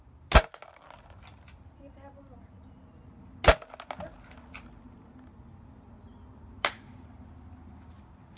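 BB pistol firing three sharp shots about three seconds apart, with lighter clicks between them.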